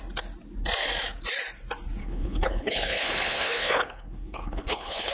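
Cordless drill-driver running in several short runs, driving self-tapping screws into the wall of a plastic project box.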